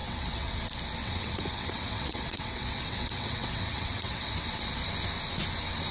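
Steady low rumble of an idling truck diesel heard from inside the cab, under an even hiss, with a few scattered sharp clicks.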